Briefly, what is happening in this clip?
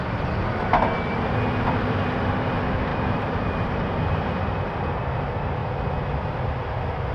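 Rába-Steiger 250 articulated tractor's six-cylinder diesel engine working under load while pulling a subsoiler.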